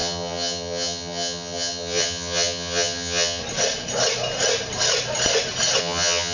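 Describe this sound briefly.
Large bells worn by masked devils in a Saint Nicholas procession, clanging in a steady rhythm with their walking steps and growing louder as the group comes closer.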